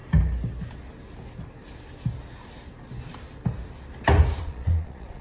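A string spin mop being worked over a hardwood floor, giving a few short, dull knocks and thuds. The loudest is a double thud about three-quarters of the way in.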